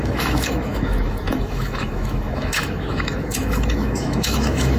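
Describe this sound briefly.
Close-up eating sounds: a person chewing food with wet mouth smacks and clicks.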